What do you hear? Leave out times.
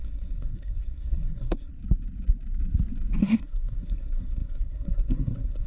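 Muffled low rumble of moving water heard through an underwater camera.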